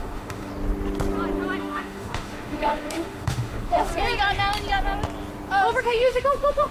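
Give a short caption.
Volleyball being struck by hand during a beach volleyball rally: a few sharp slaps.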